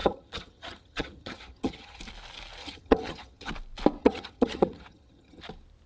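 Wooden pestle pounding mushroom pepper dip (roasted mushrooms, shallots, garlic, chili and fresh herbs) in a wooden mortar: dull, even knocks about two to three a second, stopping about four and a half seconds in.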